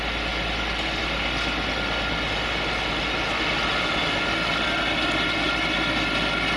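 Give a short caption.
A locomotive's machinery humming steadily, made of many even tones. It slowly grows louder.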